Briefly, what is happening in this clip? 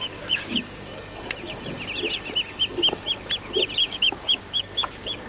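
Muscovy ducklings peeping: rapid runs of short, high peeps in bursts, going on almost without pause.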